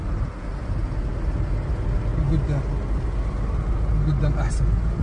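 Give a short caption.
Car interior road noise.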